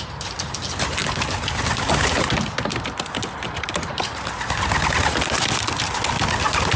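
Racing pigeons cooing, over many light taps and clicks as they walk and move about on the loft roof.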